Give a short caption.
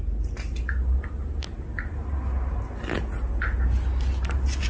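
A dog and a kitten play-wrestling on a wooden floor: faint mouthing and scuffling.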